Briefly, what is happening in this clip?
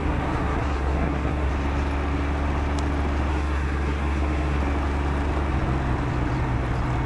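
Can-Am Ryker three-wheeler's engine running at a steady cruising speed, its note shifting slightly a couple of times, with steady wind rush on the rider's microphone.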